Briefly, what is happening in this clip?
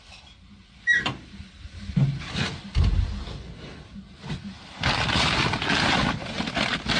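Bags being rummaged through and handled by gloved hands.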